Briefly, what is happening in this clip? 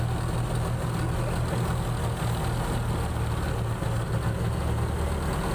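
Fishing boat's engine running steadily as the boat motors along, a continuous low hum mixed with the rush of the wake water.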